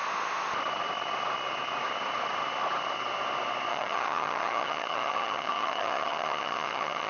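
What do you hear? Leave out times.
Motorcycle engine running on the road under wind noise, its pitch rising and falling as the speed changes, with a steady high tone over it.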